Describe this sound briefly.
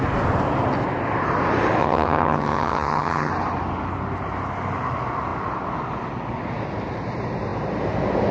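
Two NSW 38-class Pacific steam locomotives, 3801 and 3830, working a train upgrade in the distance.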